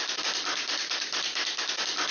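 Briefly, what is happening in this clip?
Several small wind-up toys and other clicking novelty toys running at once on a table.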